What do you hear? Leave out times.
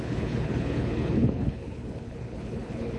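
Steady low mechanical rumble of a Trane rooftop AC unit running, its fans on in cooling stage one.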